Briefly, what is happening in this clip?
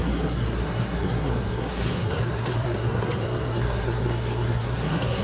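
Amtrak passenger cars rolling slowly past a station platform: a steady low rumble of wheels on rail with a steady hum over it, and a few faint sharp clicks here and there.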